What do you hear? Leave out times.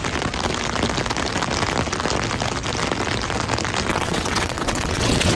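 Heavy rain, with many drops striking an umbrella overhead as sharp ticks over a steady hiss.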